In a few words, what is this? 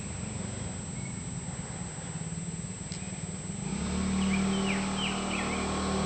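ATV engine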